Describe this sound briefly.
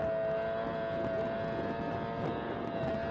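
Yamaha 20 hp outboard motor running flat out on a racing boat.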